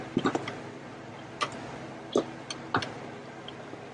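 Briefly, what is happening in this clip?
Metal beaters of an unpowered hand mixer knocking and scraping against a stainless steel mixing bowl as flour is stirred in by hand: scattered sharp clicks.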